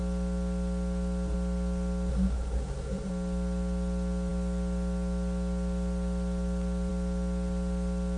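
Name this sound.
applause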